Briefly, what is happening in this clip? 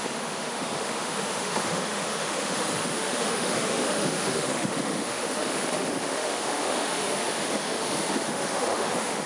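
Surf from a storm swell (ressaca) breaking and washing up the beach in a continuous rush that swells and eases with the waves.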